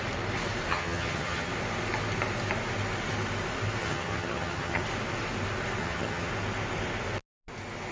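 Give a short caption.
Minced meat, onion and tomato frying in a pan: a steady sizzle with a few light clicks.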